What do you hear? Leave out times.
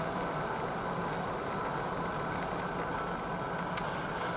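Steady engine and road noise inside a Toyota MR2's cabin while it drives along at an even speed.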